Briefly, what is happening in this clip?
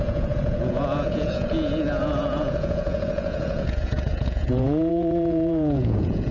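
Harley-Davidson Panhead V-twin motorcycle engine running as the bike rides along, its pushrods freshly repaired and the engine going well.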